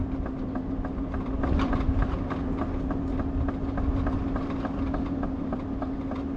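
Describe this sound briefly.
A vehicle driving at a steady speed, heard from inside the cab.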